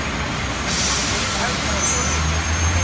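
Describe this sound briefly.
Busy city street.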